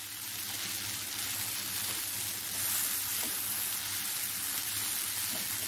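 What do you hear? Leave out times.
Sliced radish, onion and tomato sizzling in oil in a frying pan as they are stirred with a wooden spatula.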